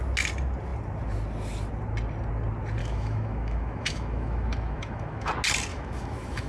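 Coiled steel hoop band for a barrel sauna being handled, giving several sharp metallic clicks and clinks, the loudest about five and a half seconds in, over a low steady outdoor rumble.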